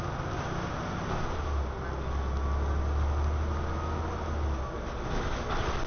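Cabin noise aboard a Scania OmniDekka double-decker bus on the move: a steady low engine drone over road noise. The drone dips briefly twice, and a cluster of rattles and knocks comes near the end.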